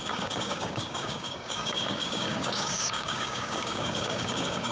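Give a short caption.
Coal-fired Mamod 16 mm-scale live-steam locomotive running with its train, heard from a wagon close behind: steady running noise with many light clicks of wheels over the track.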